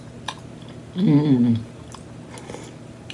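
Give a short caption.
Eating sounds.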